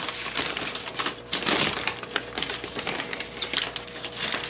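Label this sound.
newspaper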